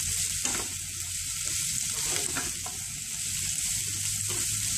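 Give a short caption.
Shredded cabbage, carrot and capsicum stir-frying in hot oil in a frying pan: a steady sizzling hiss as they are stirred and turned with a spatula.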